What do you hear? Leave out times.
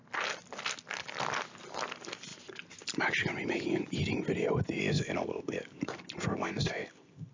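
Close-miked gum chewing with wet mouth clicks, mixed with a jar of dry roasted peanuts being handled in front of the microphone.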